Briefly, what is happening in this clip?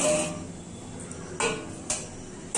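Aluminium pan lid being lifted off and handled: light metal clinks and rattles.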